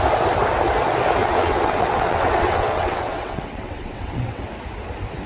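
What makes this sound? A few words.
stream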